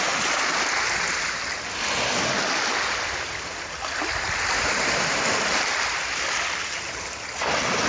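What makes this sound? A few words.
ocean waves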